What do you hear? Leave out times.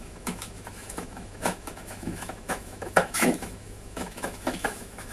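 Hands handling small packaging and cardboard calendar boxes: scattered light clicks and rustles.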